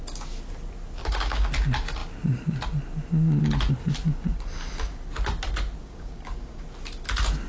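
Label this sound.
clicking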